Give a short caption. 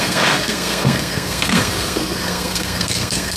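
Handling a small 12-volt starter solenoid.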